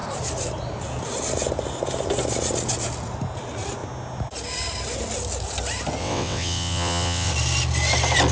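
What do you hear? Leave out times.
Electric motors and geartrains of radio-controlled scale rock crawlers whining.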